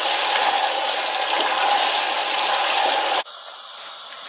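Tomato sauce sizzling in oil in a saucepan as it is stirred with a wooden spatula, a steady hiss that cuts off abruptly about three and a half seconds in.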